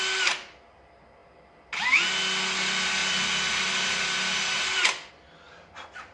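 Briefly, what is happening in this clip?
Cordless drill boring two holes with a 3 mm metal drill bit into the underside of a stone resin basin.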